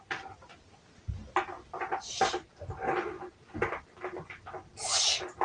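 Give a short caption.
Livestock in a stable making many short, faint calls.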